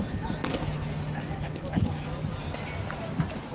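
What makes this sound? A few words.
catcher's mitt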